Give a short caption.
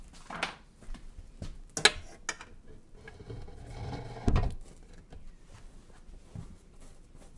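Paintbrush strokes rubbing and scratching on a stretched canvas in short irregular strokes.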